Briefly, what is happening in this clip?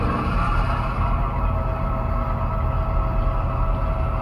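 HO scale model freight train rolling past on the layout's track: the steady running noise of the cars' wheels on the rails.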